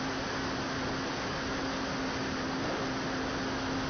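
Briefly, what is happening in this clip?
Radio-controlled P-51 Mustang model's motor and propeller running steadily in flight, heard close up from an onboard camera with heavy wind rush.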